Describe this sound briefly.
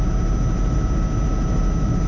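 Helicopter in flight: a steady, unchanging rotor and engine drone with a constant high whine over it.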